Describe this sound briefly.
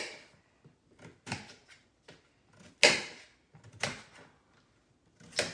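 A kitchen knife cutting peeled potatoes directly on a metal roasting pan, each cut ending in a sharp knock of the blade against the pan.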